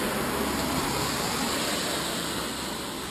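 A vehicle passing on the street: a low engine hum and road noise that swells about half a second in and fades away.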